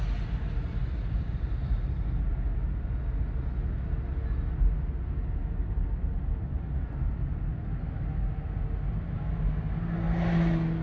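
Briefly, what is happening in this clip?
Engine and road noise heard from inside a moving car: a steady low rumble.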